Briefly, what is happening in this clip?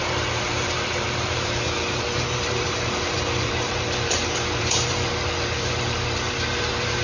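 Hardinge HL-BK toolroom lathe running under power on its variable-speed drive: a steady hum with a few steady whining tones and some light clicks.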